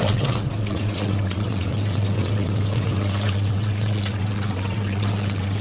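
Semi-automatic washing machine's wash motor running with a steady hum as the tub impeller spins, while water pours and splashes into the tub. The machine is being run with water in the tub to force the stuck impeller off its shaft.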